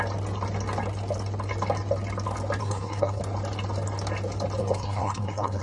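Thin stream of water running from a kitchen tap and splattering into the sink, with a steady low hum underneath.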